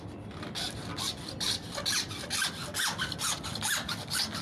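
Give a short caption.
Hand hacksaw cutting through white PVC pipe.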